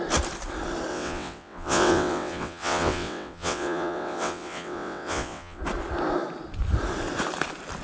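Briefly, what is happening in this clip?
Footsteps crunching and rustling through dry fallen leaves on a steep slope.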